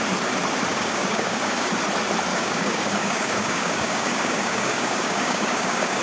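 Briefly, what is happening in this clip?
Flowing stream water rushing steadily.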